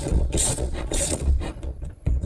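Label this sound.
ratchet wrench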